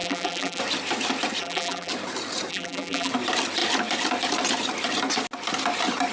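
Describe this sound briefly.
Wire whisk beating a thick flour-and-ghee batter in a metal bowl: a fast, continuous run of ticks as the wires hit the bowl.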